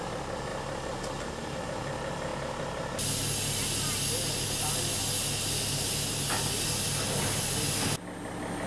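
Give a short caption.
German class 01 steam locomotives standing in steam, with a steady mechanical hum.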